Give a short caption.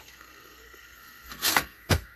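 Hands handling small parts of a Raspberry Pi cooler and case.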